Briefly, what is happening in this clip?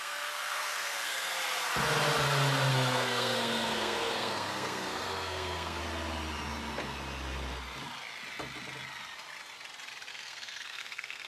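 Angle grinder with an abrasive disc grinding rust off the steel blade of an old crosscut saw.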